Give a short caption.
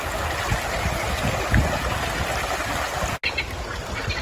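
Shallow stream babbling over stones. After a cut it runs on more quietly, with short repeated bird calls.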